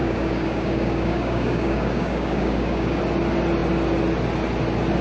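Tractor engine running steadily while the Kuhn diet feeder wagon's augers and discharge conveyor feed silage out onto the feed passage, with a steady whining hum over the rumble.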